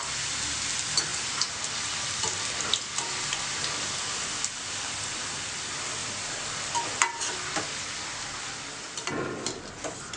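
Strips of samosa-sheet dough deep-frying in hot oil in a steel kadai: a steady sizzle with a few sharp clicks. Near the end the sizzle drops and a slotted steel spoon clinks in the pan as it lifts the golden pieces out.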